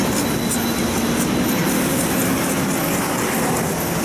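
Steady low rumble of a running vehicle engine, with faint scraping as a hand-held steel scraper is pushed along a cleaver's blade to shave the edge.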